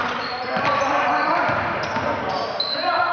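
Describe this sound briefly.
Live basketball game in a gym: the ball bouncing on the hardwood floor, short sneaker squeaks and indistinct player shouts, all echoing in a large hall.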